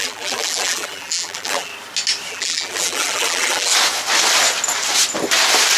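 Fabric stuff sack rustling and crinkling in irregular bursts as a folded camping chair is pulled out of it, with a few sharp clicks along the way.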